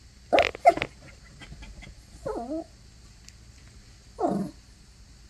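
Yorkshire terrier crying in short whines: two quick cries about half a second in, a wavering, bending whine near the middle and another cry near the end. She is begging for a box of tissues she wants to chew.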